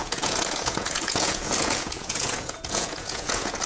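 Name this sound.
snack bag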